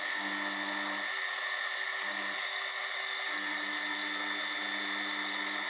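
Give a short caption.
Brass hammer tapping mild steel clamp blanks down into a milling-machine vise: two quick runs of light taps.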